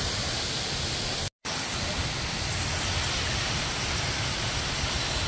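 Steady wind noise rumbling and hissing on a phone microphone outdoors, with a brief gap of silence a little under one and a half seconds in.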